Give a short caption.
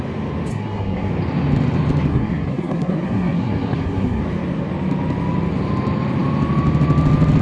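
The Cummins ISL9 inline-six diesel of a 2011 NABI 40-SFW transit bus, heard on board, running up from idle as the bus pulls away. It grows steadily louder.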